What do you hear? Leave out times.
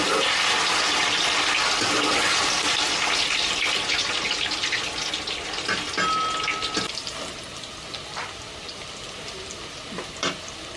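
Paneer cubes frying in hot oil in a metal kadai.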